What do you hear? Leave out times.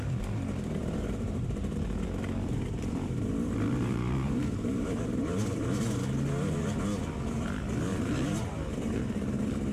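Dirt bike engine revving up and down as it rides, its pitch rising and falling again and again, with scattered knocks and clatter.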